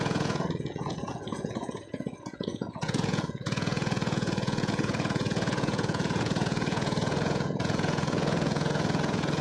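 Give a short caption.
Small motorcycle engine running steadily while being ridden.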